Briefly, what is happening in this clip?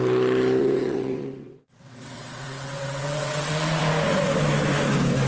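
Rally cars at full throttle on a tarmac special stage, engine revs rising and dipping through gear changes as each car approaches and passes.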